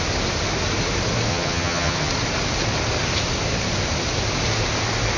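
Steady, even rush of water from Dudhsagar waterfall and the rocky stream below it.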